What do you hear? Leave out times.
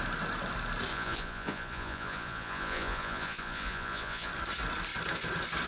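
Metal probe shell and knurled collar of an HP 410A vacuum-tube voltmeter probe being threaded back together by hand.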